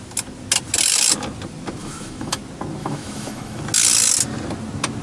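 Ratchet wrench with a 24 mm socket tightening a steering-wheel centre nut. Two short bursts of fast pawl clicking come about a second in and again about four seconds in, with a few single clicks between them.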